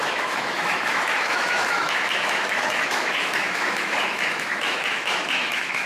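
Audience applauding, many hands clapping together in a steady patter.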